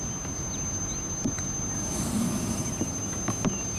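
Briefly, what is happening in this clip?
Sharp clicks of golf clubs striking balls on short chip shots.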